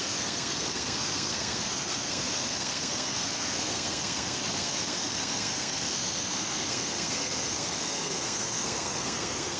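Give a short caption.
Overflow water from a full reservoir spilling over a dam's spillway and crashing down a rocky cascade: a loud, steady rush of falling water.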